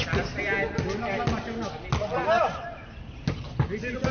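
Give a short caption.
Basketball bouncing on a hard outdoor court, a string of irregularly spaced thuds as it is dribbled and passed in play, with players calling out over it.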